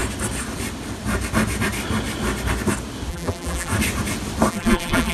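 Blue block crayon rubbed on paper in quick, repeated shading strokes: a faint, scratchy rubbing.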